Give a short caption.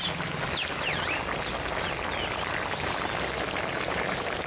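Taro and prawn curry boiling hard in a wide pan, a steady dense bubbling full of small pops and bursts.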